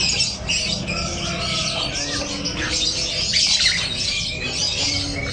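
Many caged birds chirping at once: a dense, steady chorus of overlapping high-pitched calls.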